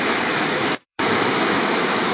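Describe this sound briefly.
Floodwater of a river in spate rushing through white-water rapids, a loud steady rush of water.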